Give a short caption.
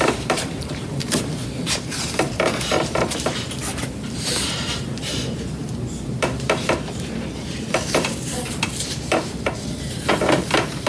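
Athletic tape being pulled off the roll and smoothed around an ankle by hand: short ripping and rubbing sounds that come and go irregularly.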